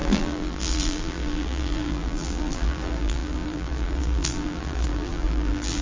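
Soft handling sounds of a rubber balloon being rubbed and stretched onto an air-hose fitting: a short falling squeak at the start, light rustles, and one sharp click about four seconds in, over a faint steady hum.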